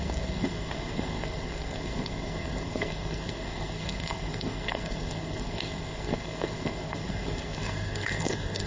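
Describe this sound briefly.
Close-miked biting and chewing of chunks of edible clay.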